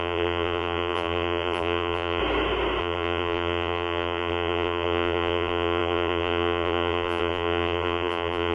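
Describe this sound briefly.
Steady FM static hissing from an Icom IC-705 receiver tuned to the PO-101 (Diwata-2B) amateur satellite's 2 m downlink, with nobody transmitting through the satellite.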